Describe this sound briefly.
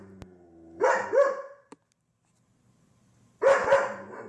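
German Shepherd barking: a few sharp barks in short groups.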